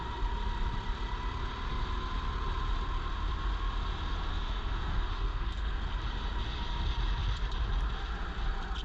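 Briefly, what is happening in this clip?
Go-kart engine running under racing load, its pitch rising and falling as it speeds up and slows through the corners, over a heavy low rumble.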